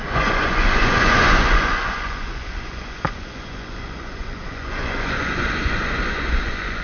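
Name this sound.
ocean surf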